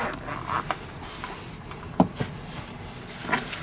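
Handling of a padded fabric dagger bag and bubble wrap: soft rustling and scraping, with a small tick about a second in and a sharp knock about two seconds in.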